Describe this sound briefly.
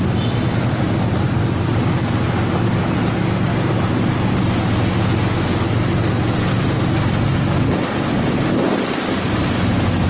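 Boat engines running steadily. First comes the open-mounted inboard engine of a wooden river boat, a loud even drone with a strong low hum.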